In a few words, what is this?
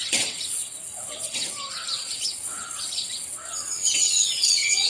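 birds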